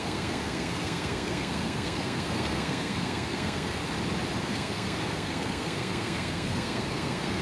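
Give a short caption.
Muddy floodwater of a rain-swollen hill stream rushing past in a loud, steady torrent.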